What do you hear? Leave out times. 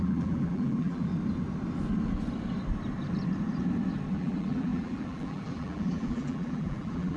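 Eerie low groaning drone from the sky, heard through an open window: several low notes sound together, hold, shift pitch in steps and swell and fade.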